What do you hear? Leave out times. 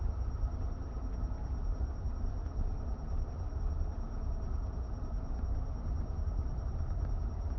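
Steady low road and engine rumble inside a minivan's cabin while driving.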